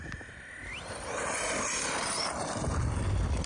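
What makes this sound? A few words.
RC car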